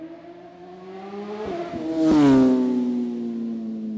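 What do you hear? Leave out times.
BMW S1000R inline-four motorcycle engine, fitted with an aftermarket Akrapovic titanium header and Austin Racing GP1 exhaust, approaches while revving up, its note climbing in pitch and growing louder.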